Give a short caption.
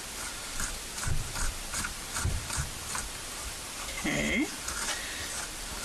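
Light, irregular clicks and taps of plastic parts as hands handle a small electric spinning wheel's plastic frame and bobbin.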